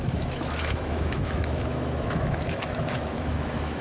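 Steady low mechanical hum with wind noise on the microphone and a few light scattered clicks.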